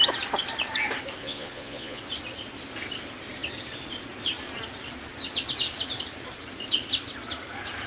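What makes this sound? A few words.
chicken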